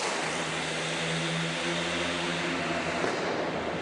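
Steady roar of a car driving through a concrete road underpass: engine hum and tyre noise with no change in pitch.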